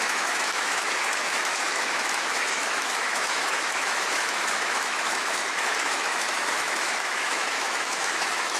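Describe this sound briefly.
Large audience applauding steadily, a standing ovation.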